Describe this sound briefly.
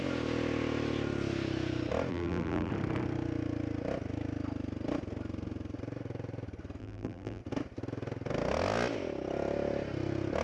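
Yamaha Raptor 700R's single-cylinder four-stroke engine running under way.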